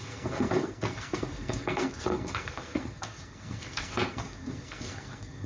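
Hands kneading a wet, sticky mix of chopped colocasia leaves and gram-flour dough in a ceramic bowl: soft, irregular squelches and pats, with a few sharper clicks against the bowl.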